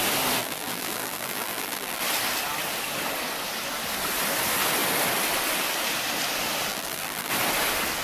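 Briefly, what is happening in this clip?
Surf breaking and washing on a sandy shore, rising and falling in slow swells, with gusty wind buffeting the microphone.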